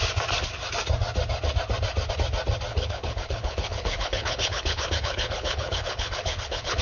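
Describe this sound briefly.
400-grit sandpaper rubbed by hand in quick back-and-forth strokes over the plastic body shell of a 1/14-scale RC Lamborghini Huracan, sanding off crash scratches.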